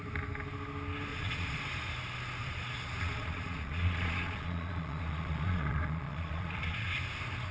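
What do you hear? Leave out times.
Arctic Cat Crossfire 700 snowmobile's two-stroke twin engine running at high revs.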